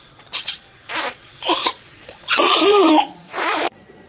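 Dental saliva ejector sucking at the mouth in a run of short, noisy hissing bursts, with a gurgling vocal sound through the suction about two seconds in; it cuts off suddenly a little over three and a half seconds in.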